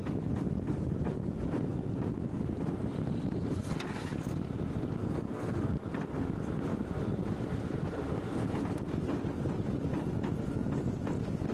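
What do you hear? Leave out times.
Olympia Looping roller coaster train running at speed over its steel track, heard from on board: a steady, loud rumble of the wheels on the rails.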